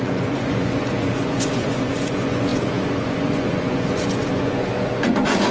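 Steady low machine hum, with light clicks and rustling as cash is handled. About five seconds in, a short louder rattle as the vending machine's coin box is slid out.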